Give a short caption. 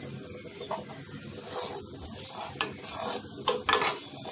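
A paratha sizzling faintly in ghee on a hot tawa while a steel spoon scrapes and clinks against it, spreading the ghee, with a few sharp clinks of metal on the griddle.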